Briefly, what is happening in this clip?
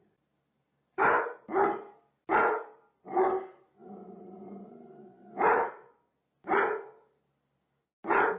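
Large Doberman Pinscher barking in sharp single barks and quick runs of two or three.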